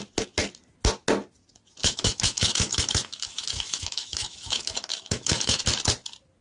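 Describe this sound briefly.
Crinkly plastic wrapper on a ToyBox toy lollipop ball crackling as the ball is handled and spun in the hand. About a dozen sharp separate crackles come first.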